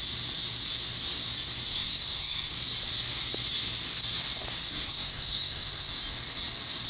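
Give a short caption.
Insects chirping in a steady, high, pulsing chorus, over a low rumble.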